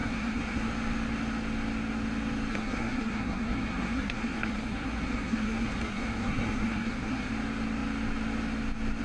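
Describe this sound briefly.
ATV engine running steadily at cruising speed on a gravel road.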